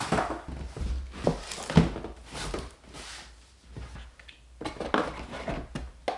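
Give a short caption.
Table saw packaging being handled during unboxing: scattered knocks and thunks of parts and box.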